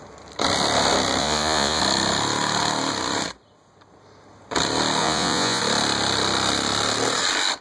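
Makita 18V cordless reciprocating saw cutting through an asphalt-shingle roof. It runs in two bursts of about three seconds each, with a short pause between.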